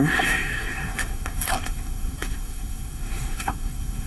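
Tarot cards being handled and laid down on a table: a few light clicks and taps, the loudest a sharp snap about one and a half seconds in.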